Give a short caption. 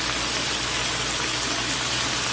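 Tomato-caper pan sauce bubbling at a boil in a wok: a steady, even hiss scattered with tiny pops.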